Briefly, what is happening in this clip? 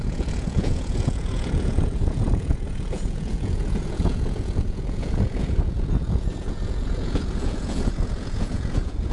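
YDM-4 meter-gauge diesel locomotive's ALCO 251 six-cylinder engine idling, a steady low rumble.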